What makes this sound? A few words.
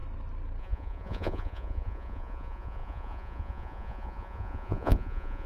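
car door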